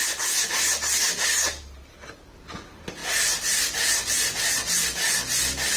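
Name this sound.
sanding block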